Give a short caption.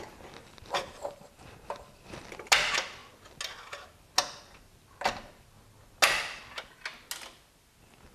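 Irregular sharp clicks and knocks as a rubber coolant hose with a loosened hose clamp is worked and pulled off the thermostat of a BMW E90 engine, about eight in all, unevenly spaced.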